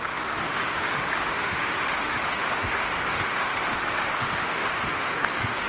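Large audience applauding: a full, steady round of clapping that holds throughout.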